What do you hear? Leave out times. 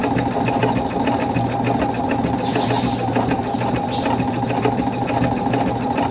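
Singer embroidery machine stitching steadily: a fast, even run of needle strokes over a constant motor whine.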